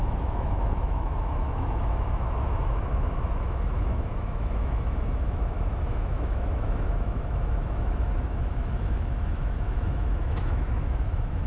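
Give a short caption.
Wind rushing over the microphone with tyre and road noise from a 3000-watt DIY e-bike at speed, a faint steady motor whine underneath.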